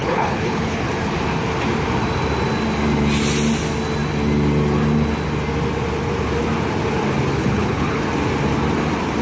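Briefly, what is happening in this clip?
Heavy diesel engines of a container-lifting machine and a truck running, the engine note stepping up and down as the container is hoisted off the trailer.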